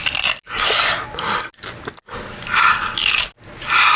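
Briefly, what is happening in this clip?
Close-up crunching and chewing of pani puri.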